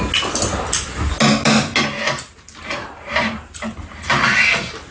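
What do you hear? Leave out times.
Eating sounds: a spoon and chopsticks clinking against ceramic bowls of rice-cake soup in scattered, irregular taps, with slurping and chewing.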